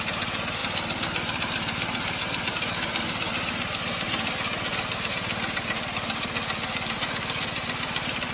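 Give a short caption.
Walk-behind paddy reaper's small four-stroke air-cooled engine, rated 7 hp, running steadily as the machine cuts through standing rice.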